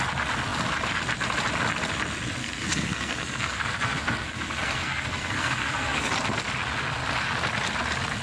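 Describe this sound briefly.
Mountain bike being ridden over rocky dirt singletrack: a steady rush of wind on the microphone mixed with knobby tyres rolling and crunching over dirt and loose stones.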